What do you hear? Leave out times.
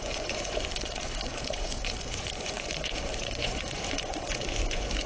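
Underwater ambience heard by a submerged camera.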